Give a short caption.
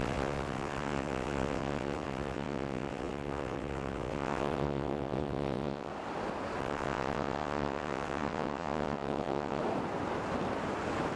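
Wind noise from the airflow of flight rushing over the microphone of a camcorder taped to a hang glider's control bar: a steady, loud rush with a couple of brief dips.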